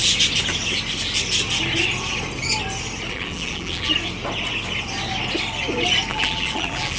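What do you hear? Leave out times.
Pigeons' wings flapping in quick bursts as they flutter up onto a hand to take seed, with birds chirping and calling throughout.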